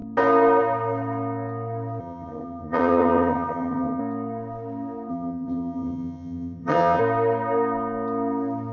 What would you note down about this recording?
aufnahme im glockenturm miitags, glockenläuten der dicken märch (glockennmame), beginn mit kettenantrieb der glocke, - soundmap nrw, project: social ambiences/ listen to the people - in & outdoor nearfield recordings